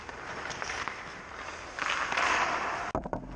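Ice hockey skate blades scraping across the ice, with light stick-on-puck clicks, then a burst of sharp knocks about three seconds in as a puck strikes the camera sitting on the ice and knocks it over.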